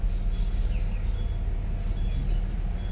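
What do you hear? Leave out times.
Outdoor background: a steady low rumble.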